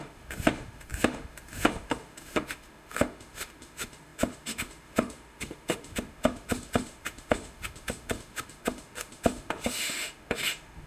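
Chinese cleaver chopping shallots on a bamboo cutting board: a steady run of sharp knocks, two or three a second. Near the end, two short scrapes of the blade across the board.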